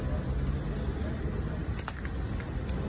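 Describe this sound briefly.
Steady low background rumble.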